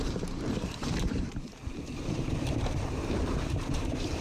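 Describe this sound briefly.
Wind buffeting an action camera's microphone as a Santa Cruz Heckler mountain bike descends a dirt trail at speed, with a steady low rumble of tyres on dirt and many small rattles and knocks from the bike over bumps.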